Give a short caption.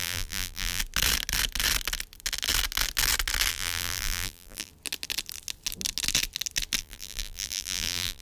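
Black Velcro hook tape being slowly peeled off an orange loop-fabric pad: a loud, dense, crunchy crackle of hooks tearing free from the loops.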